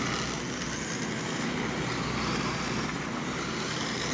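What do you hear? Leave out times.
Electric RC dirt modified race cars with 17.5-turn brushless motors running laps on a clay oval. A steady hiss of the cars on the dirt, with high motor whines rising and falling as they pass.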